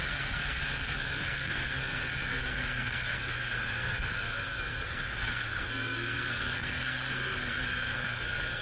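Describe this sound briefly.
Kawasaki Zephyr 750's air-cooled inline-four engine running steadily, heard from the rider's seat with wind rushing over the microphone.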